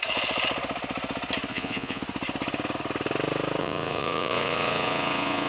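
Dirt bike engine firing up about a third of half a second in and running at a fast, even idle, then revving up and getting louder from about two and a half seconds in.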